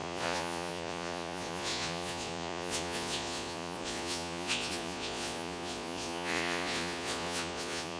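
Scattered light clicks and taps of hand work over a steady background hiss, with one sharper click a little under four and a half seconds in.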